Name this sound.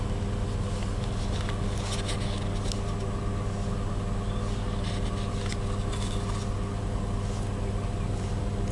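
kitten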